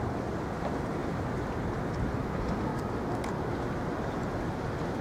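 Steady outdoor ambient noise, an even low rumble with a few faint ticks.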